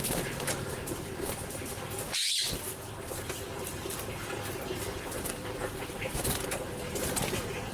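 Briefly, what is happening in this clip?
Western scrub jays in a wire aviary.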